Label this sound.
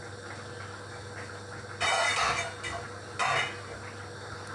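pot lid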